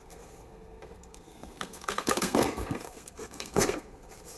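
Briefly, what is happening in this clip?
Packing tape on a cardboard parcel being slit with a small keychain blade and the taped flaps pulled apart: several short bursts of tearing tape and rustling cardboard.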